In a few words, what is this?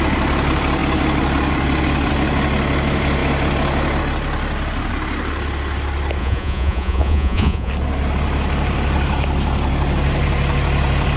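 diesel engine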